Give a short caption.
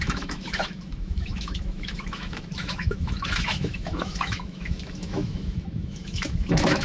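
Water splashing and dripping at the side of a small wooden boat as a fishing longline is pulled in by hand, with irregular sharp splashes over a steady low rumble.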